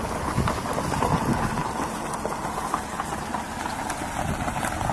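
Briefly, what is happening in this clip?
Wind noise on a handheld camera's microphone: a steady rough rush with scattered crackles.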